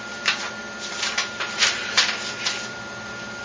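A handful of irregular light clicks and taps in the first three seconds, over a steady high-pitched whine.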